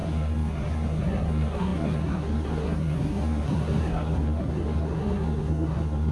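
A passenger launch's engines hum steadily and low, under a loud, even rush of storm wind and spray against the vessel.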